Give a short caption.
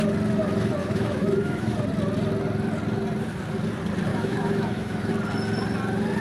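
Auto-rickshaw engine running with a steady low drone, heard from the passenger seat while riding through street traffic.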